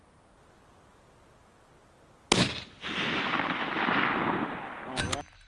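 A single rifle shot from a Sig Sauer Cross bolt-action fired prone, a sharp crack about two and a half seconds in, followed by about two seconds of loud, even rushing noise that stops suddenly near the end.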